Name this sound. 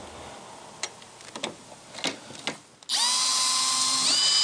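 cordless drill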